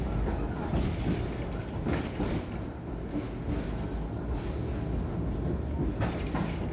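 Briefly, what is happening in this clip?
V3A-93 articulated tram running along its track, heard from inside the car: a steady low rumble of wheels and running gear, with a few sharp clacks at irregular moments as the wheels pass rail joints.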